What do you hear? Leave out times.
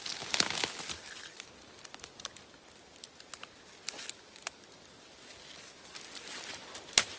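Oyster mushrooms being pulled off a birch trunk by hand: intermittent rustling, crackling and tearing.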